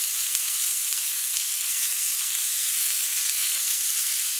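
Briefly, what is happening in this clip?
Chicken pieces frying in hot olive oil in a skillet, a steady sizzle, with a few light knocks and clicks now and then.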